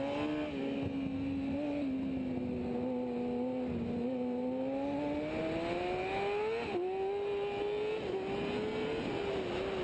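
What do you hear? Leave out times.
Racing motorcycle engine under hard riding, its note climbing and falling again and again with the throttle and gear changes through the corners.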